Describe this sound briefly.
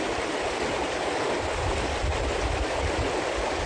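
Little River, a forest mountain stream, rushing steadily over its bed. A few faint clicks and low bumps come and go over it.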